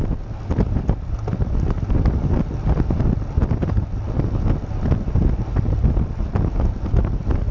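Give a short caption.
Wind buffeting the microphone of a GoPro on a moving road bike: a loud, unbroken low rumble that flutters constantly.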